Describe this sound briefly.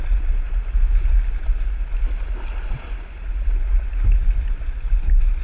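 Shallow river water rushing and lapping against an Old Town Vapor kayak's hull, with wind buffeting the microphone.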